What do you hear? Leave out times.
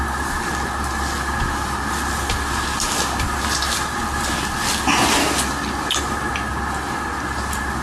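Steady background hum with soft handling noises of a cake being assembled on a plastic cutting board.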